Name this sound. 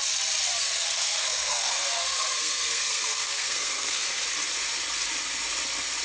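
tap water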